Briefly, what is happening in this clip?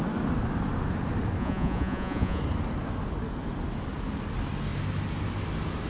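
Street traffic: the continuous engine rumble and tyre noise of passing road vehicles.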